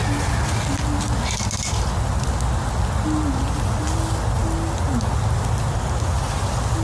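Wood fire burning in an outdoor fire pit: a steady low rumble with a few sharp crackles and pops, the loudest cluster about one and a half seconds in. A faint series of short low notes at changing pitch runs under it.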